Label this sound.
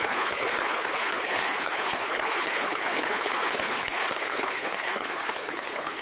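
applause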